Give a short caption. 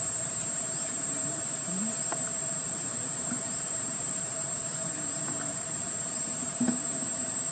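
Insect chorus in forest trees: a steady, high-pitched shrill drone that runs without a break, with a fainter steady lower tone beneath it.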